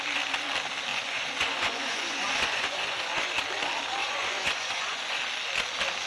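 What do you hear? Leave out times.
Battery-powered toy train's small electric motor and gears whirring close up. Rapid irregular clicking comes from the wheels running over the joints of the plastic track.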